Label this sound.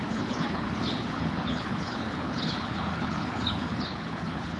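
bird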